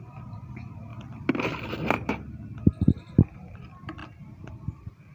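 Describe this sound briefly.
Handling of an empty plastic bottle and its cap on a dimpled lid.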